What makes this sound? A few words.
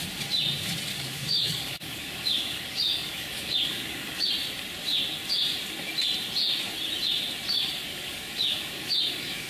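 bird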